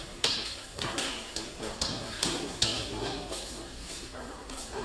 Frappant. Treppenhaus zur Schülerausstellung. 31.10.2009 - Große Bergstraße/Möbelhaus Moorfleet
Frappant Treppenhaus zur Ausstellung 11